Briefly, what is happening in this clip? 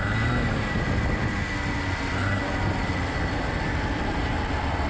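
Racing go-kart engines running hard on a dirt track, the revs rising and falling as the karts come on and off the throttle.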